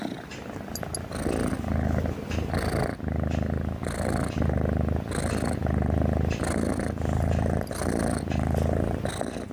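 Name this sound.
cat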